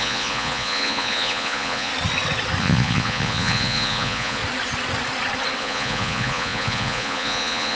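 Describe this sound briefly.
Outdoor wetland ambience: a steady hiss of running water.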